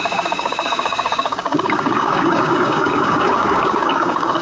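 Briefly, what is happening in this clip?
Scuba regulator breathing underwater: exhaled bubbles rumble out in two long bursts, with a quieter, thinly whistling inhale through the regulator between them.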